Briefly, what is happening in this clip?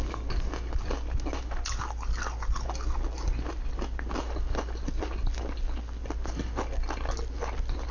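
Close-miked chewing of fried chicken wings: many small, irregular crunches and wet mouth sounds. A steady low hum runs underneath.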